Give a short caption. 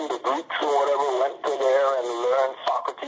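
A voice speaking almost without pause, thin and narrow-band like a radio or an old recording.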